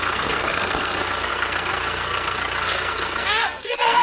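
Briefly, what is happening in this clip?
A steady engine running at an even pace.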